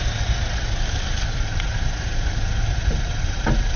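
Car engine idling close by, a steady low rumble with an even hiss over it, and a single short click near the end.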